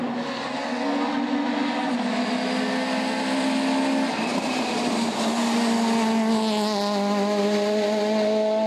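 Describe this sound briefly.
Rally car engine at speed on a tarmac stage.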